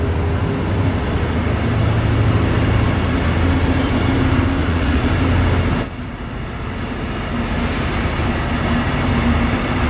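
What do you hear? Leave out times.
Class 66 diesel locomotive hauling a long train of loaded coal wagons past.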